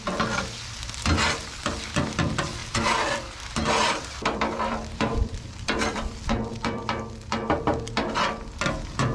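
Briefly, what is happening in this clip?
Eggs sizzling on the hot steel top of a Blackstone griddle.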